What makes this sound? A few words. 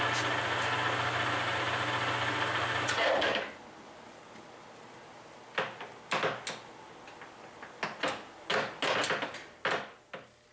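lathe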